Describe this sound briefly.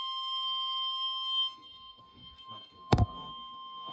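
The tail of a NOAA weather radio SAME data burst, a harsh warbling screech, cuts off.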